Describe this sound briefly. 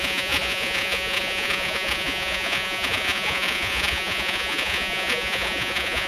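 Steady industrial machinery noise from a retort basket conveyor line: a dense hiss with a faint steady hum.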